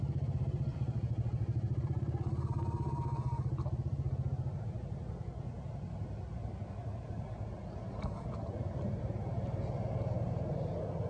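A motor engine running with a low, pulsing drone, loudest for the first four seconds and then quieter.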